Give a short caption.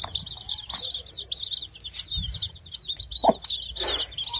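Chicks peeping in a rapid high chatter, with a hen's short low clucks now and then and several bursts of wing flapping and scattering dirt as the hen dust-bathes.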